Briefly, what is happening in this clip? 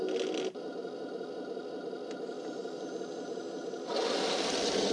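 RC Walker Bulldog light tank model running, its small electric drive motors and gearboxes whirring steadily.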